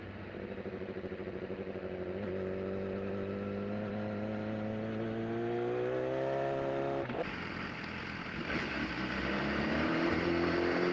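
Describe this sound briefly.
Race superbike engine heard from on board.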